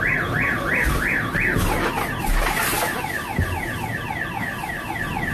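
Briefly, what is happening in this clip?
Car alarm siren cycling through its patterns.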